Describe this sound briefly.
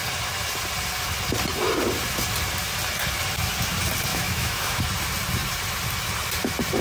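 A kitchen knife cutting a red pepper on a plastic chopping board: a handful of short, irregular knocks as the blade meets the board. They sit over a steady rushing background noise.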